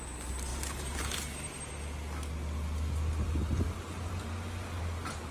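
City street traffic noise: a steady low rumble of vehicles, with a few faint ticks.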